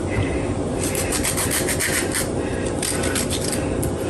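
Kitchen knife cutting through a lime, then the cut lime rubbed over raw turkey skin to clean it: soft, irregular scraping and rubbing.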